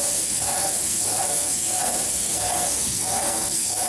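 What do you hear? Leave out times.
Graco airless paint sprayer spraying through its tip.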